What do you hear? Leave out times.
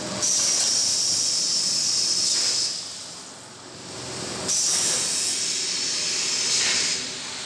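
PP bag-making machine running in a steady cycle.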